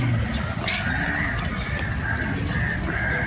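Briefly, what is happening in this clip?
Small twig fire crackling with many sharp pops as whole chickens are held in it to singe the skin.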